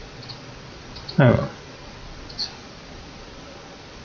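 A few faint, short computer-mouse clicks while charting software is navigated, with one brief murmured vocal sound about one and a half seconds in.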